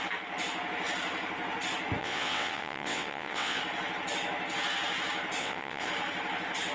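Sawmill running as its blade cuts through a trembesi (rain tree) log: a steady motor hum under the rasping hiss of the cut, the hiss swelling and fading every second or so.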